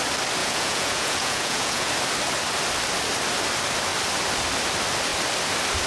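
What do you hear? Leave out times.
Steady rain hissing on the road and roofs.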